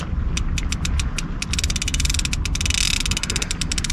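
Fishing reel clicking under a fighting catfish: spaced ticks that speed up into a fast, dense run of clicks about halfway through, the drag giving line as the fish pulls. A low rumble runs underneath.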